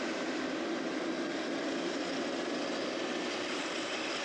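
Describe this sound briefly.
Jet engines of a Boeing 787 Dreamliner, General Electric GEnx-1B turbofans, running with a steady whine.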